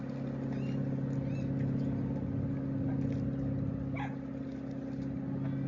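A motor engine running steadily with an unchanging hum, a few short chirps sounding over it. It cuts off suddenly near the end.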